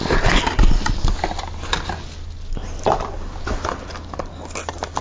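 A small cardboard box being opened and a plastic Cirkul flavor cartridge handled: a quick run of irregular clicks and taps, busiest in the first second and a half, then sparser.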